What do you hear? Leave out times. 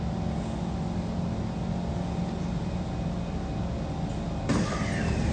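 Interior of a Kawasaki–Kinki Sharyo C151 metro train braking into a station: a steady low drone with a faint whine that falls slowly as the train slows to a stop.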